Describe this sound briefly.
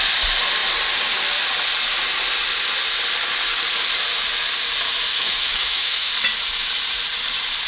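Buttermilk-coated chicken deep-frying in a pot of hot oil: a steady sizzle.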